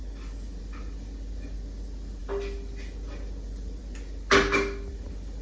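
Wine cork batted by kittens' paws, knocking on a tiled floor: a light tap about two and a half seconds in, the loudest knock about four and a half seconds in, and two more taps near the end.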